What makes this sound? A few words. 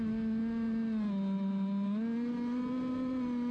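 powerboat engine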